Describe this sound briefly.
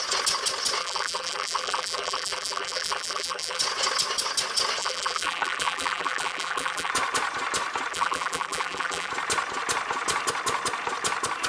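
Ruston Hornsby 1.5hp 6PB single-cylinder petrol stationary engine running at a steady speed, with a regular beat of sharp exhaust pops.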